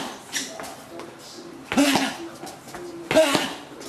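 A man's short, sharp shouts, karate kiai, timed with his punches: three of them, at the start, about two seconds in and about three and a half seconds in.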